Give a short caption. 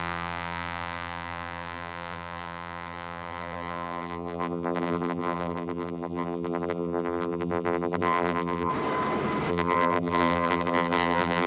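Boeing 777F freighter's twin GE90 turbofan engines at takeoff climb thrust, flying over and away.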